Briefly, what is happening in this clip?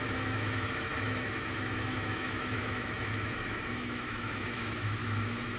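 Honda ATC 250R's two-stroke single-cylinder engine running under way on the ice. It holds a steady high note.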